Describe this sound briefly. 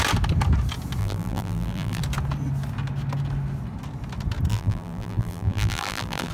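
Mobile home skirting panels clattering and clicking as they are pushed and snapped up into the top trim rail, in a few short bursts of rattling knocks.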